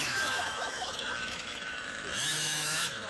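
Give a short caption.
Small two-stroke petrol engine of a 1/5-scale RC baja buggy revving up and down repeatedly as the buggy climbs through loose sand.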